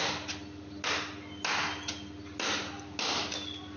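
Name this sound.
washing bat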